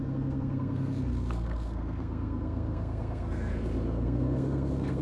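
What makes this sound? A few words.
boat engine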